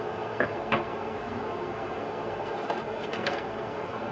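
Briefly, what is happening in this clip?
A few light clicks and knocks from an alloy camera super clamp and its action-camera mount parts being handled.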